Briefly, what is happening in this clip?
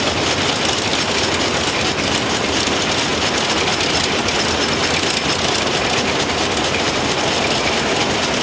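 Steam locomotive 423.0145 running, heard from inside its cab: a loud, steady, fast clatter of the moving locomotive on the rails.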